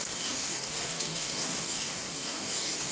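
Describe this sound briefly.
Shima Seiki SSR112 computerised jacquard flat knitting machine running: a steady mechanical whir and rattle.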